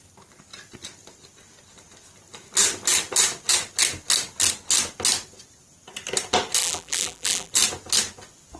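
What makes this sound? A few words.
ratchet screwdriver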